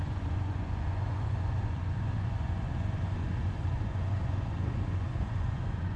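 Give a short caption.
Honda 400X parallel-twin motorcycle engine running steadily under way, a constant low drone.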